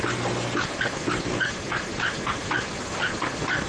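Writing implement drawing strokes on a lecture board: a quick run of short squeaks and scrapes, about three a second, as a diagram is drawn by hand.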